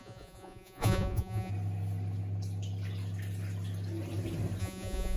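The lid of a Hajdú Energomat Komfort top-loading washing machine bangs shut about half a second in, followed by the machine's steady low hum. A low rumble joins in near the end.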